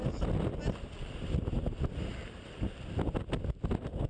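Strong wind buffeting the camera's microphone, an uneven rumbling roar that rises and falls, with a few short knocks about three seconds in.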